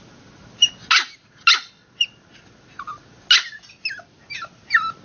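Small long-haired dog giving three sharp yaps, then a string of short, high whimpers that each slide down in pitch.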